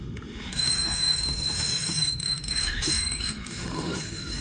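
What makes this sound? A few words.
fishing reel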